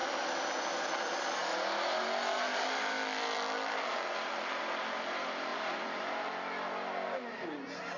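First-generation Chevrolet Camaro drag car making a full-throttle quarter-mile-style pass, its engine pitch climbing hard from the launch and held at high revs down the strip. Near the end the engine note drops sharply as the driver lifts off after the finish.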